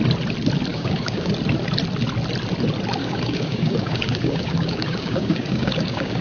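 Steady rushing noise flecked with many faint crackles and ticks.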